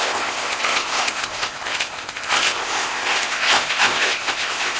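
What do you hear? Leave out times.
Potting soil pouring out of a plastic bag into a large plastic planter, the bag crinkling as it is tipped and shaken.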